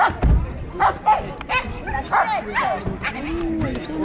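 A dog barking, a string of short barks about half a second apart, with people talking.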